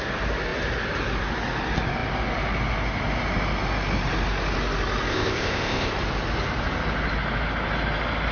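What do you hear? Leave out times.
Road traffic noise: a steady low rumble with a dense hiss over it.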